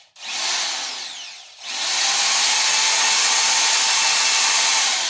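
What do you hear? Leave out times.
Dorkel DRD-500-2 500 W corded impact drill running with no load in about ten short trigger pulls, each spinning up and coasting down.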